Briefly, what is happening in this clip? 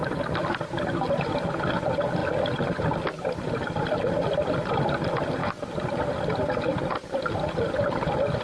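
Scuba diver breathing through a regulator.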